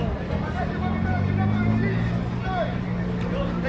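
Peugeot 208 Rally4's turbocharged three-cylinder engine idling steadily, with crowd chatter around it.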